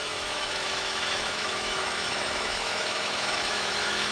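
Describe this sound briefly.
Reciprocating saw with a metal-cutting blade sawing through a steel exhaust pipe, a steady rasping buzz.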